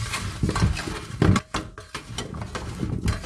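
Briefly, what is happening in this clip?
Hands tossing seasoned cauliflower florets on a metal baking tray.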